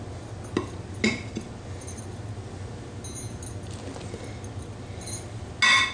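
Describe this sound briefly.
Metal measuring cup clinking against a glass flour canister and a stainless steel mixer bowl while flour is scooped and poured. It starts with a couple of light knocks.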